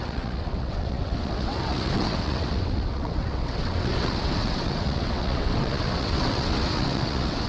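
Small sea waves breaking and washing up a sand beach in a continuous hiss, swelling a little louder partway through. A low, choppy wind rumble on the microphone runs underneath.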